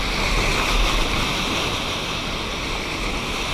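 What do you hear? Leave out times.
River whitewater rushing steadily.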